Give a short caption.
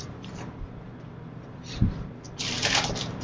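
Paper pages of a Bible rustling faintly in short bursts as they are leafed through.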